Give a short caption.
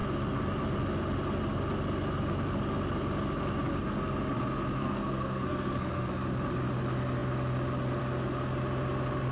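Triumph Sprint ST1050's three-cylinder engine running steadily as the motorcycle cruises through a road tunnel.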